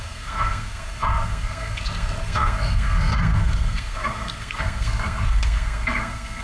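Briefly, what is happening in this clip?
Wind buffeting the camera's microphone: an uneven low rumble that swells and fades in gusts, with a few faint sharp knocks.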